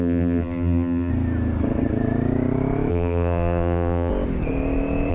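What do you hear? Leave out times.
Kawasaki Ninja 400's parallel-twin engine running on the move, its pitch rising and falling with the throttle, over a low wind rumble.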